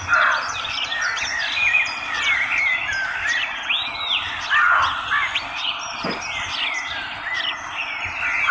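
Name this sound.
birds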